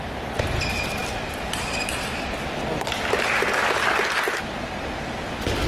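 Table tennis ball sounds over the steady noise of a sports hall: sharp clicks of the celluloid ball on bat and table, three times, with a run of quick light taps in the middle.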